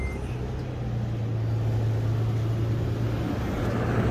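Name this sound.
car engine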